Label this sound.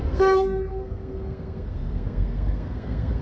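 train horn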